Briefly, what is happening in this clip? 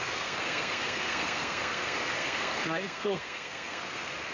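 Shallow, rocky stream running steadily over stones and small riffles: an even, constant rush of water.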